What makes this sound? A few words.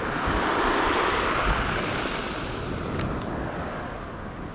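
sea waves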